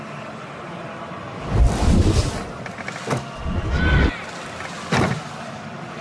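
A gymnast's feet landing on a balance beam: two heavy, low thuds about two seconds apart, with a couple of sharp slaps on the beam in between and after.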